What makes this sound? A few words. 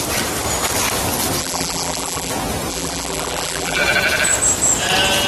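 sheep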